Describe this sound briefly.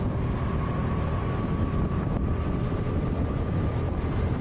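SODI RT10 go-kart's engine running at speed, heard from an onboard camera, with heavy wind noise on the microphone.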